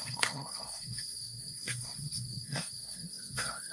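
Steady high-pitched drone of insects in garden vegetation, with a few light clicks and rustles of leaves and stems being handled.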